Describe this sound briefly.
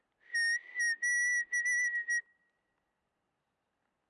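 A man whistling a bird call, imitating a bird to get it to answer.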